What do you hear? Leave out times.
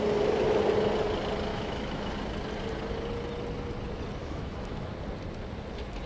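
Street traffic.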